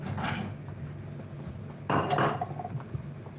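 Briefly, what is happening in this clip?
Kitchen pots, pans and utensils knocking and clinking now and then, about six separate short clatters spread out.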